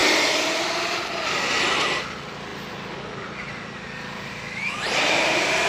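Arrma Kraton 8S brushless electric RC monster truck accelerating at its 75% throttle limit: a rising whine from the motor and metal drivetrain gears, in two bursts, one at the start and another from near the end, with lower running in between.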